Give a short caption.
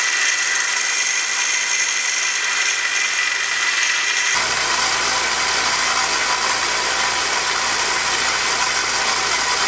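Narrow belt grinder running, with a steel chisel being ground against the moving belt: a steady hissing grind over the motor's hum. The tone and hiss change abruptly several times.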